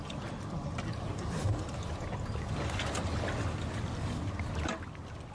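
Lakeside ambience: a steady rumble of wind on the microphone with small waves lapping at the shore. A low thump comes a little before two seconds in, and a single sharp knock just before five seconds.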